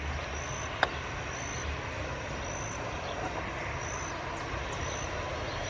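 Airbus A320 airliner taxiing past with its jet engines at idle: a steady rushing hum. A sharp click about half a second in, and a faint high chirp repeating about every second and a half.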